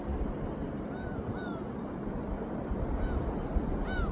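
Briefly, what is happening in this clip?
Steady rumble of surf and wind, over which a bird gives several short rising-and-falling calls.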